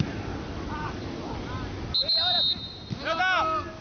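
Players shouting on a football pitch, with the thud of a ball being kicked just after the start. About two seconds in comes a brief, loud, high referee's whistle blast, followed by a loud burst of shouting.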